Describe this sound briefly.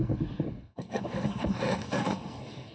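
Metal clinks, clicks and scrapes of a wrench and loose parts as a rusty vintage car starter motor is taken apart by hand.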